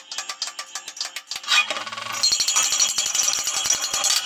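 Rapid metal-on-metal hammer taps driving an old wheel bearing out of a dirt bike's aluminium wheel hub. About halfway through the taps come faster and ring brighter and louder, ending with one sharp hit.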